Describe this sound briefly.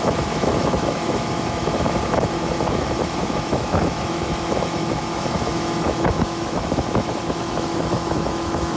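Yamaha 115 hp outboard motor running steadily at cruising speed under the load of a towed ride tube, over the rush of the boat's wake.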